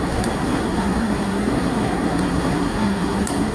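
Steady whir of room ventilation such as a fan or air conditioner, with a few faint ticks, the clearest near the end.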